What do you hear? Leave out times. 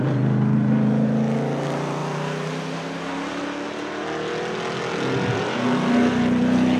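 NASCAR stock-car V8 engine at hard throttle.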